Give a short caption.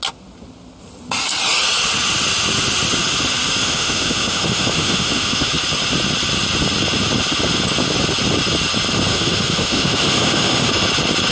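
Gas brazing torch burning with a steady hiss while hard-soldering a copper tube joint.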